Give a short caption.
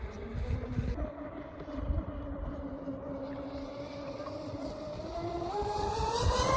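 Twin 2000kv 4082 brushless electric motors of a 36-inch Proboat Zelos RC catamaran whining at high speed as it makes two passes.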